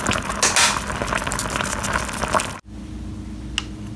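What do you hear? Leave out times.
A small spoon clicks against a miniature metal cup.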